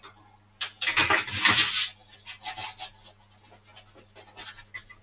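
A rustling scrape lasting about a second, then scattered light clicks and knocks: someone moving about and handling things at a workbench. A faint steady low hum continues underneath.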